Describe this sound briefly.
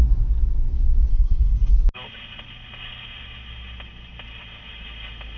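Dashcam recording of a parked vehicle.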